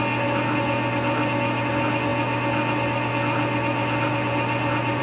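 Cisco metal lathe running with its high-speed steel boring bar taking a slow-feed cut in a steel drive sprocket's bore, an interrupted cut broken by the keyway. A steady machine hum with constant gear and motor tones.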